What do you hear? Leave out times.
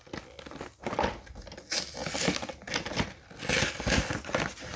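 Clear plastic blister packaging of a toy-train box crinkling and crackling as hands press and pry at it, unevenly, with a few sharper cracks.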